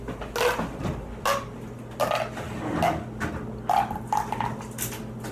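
A child making a series of short puffing noises with her mouth and lips, about seven irregular puffs, imitating a squeaky balloon toy's noise.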